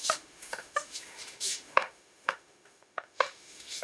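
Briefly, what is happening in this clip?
Whiteboard eraser wiping the board in quick strokes: an irregular run of short knocks and scrubbing rubs.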